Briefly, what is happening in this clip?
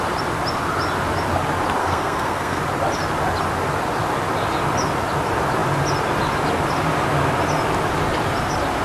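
Open-field background with a low steady hum of distant engines and faint high chirps repeating throughout.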